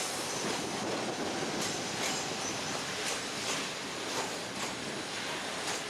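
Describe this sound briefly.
Loaded freight wagons rolling past on the curve.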